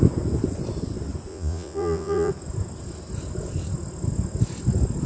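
A vehicle horn gives two quick short beeps about one and a half seconds in.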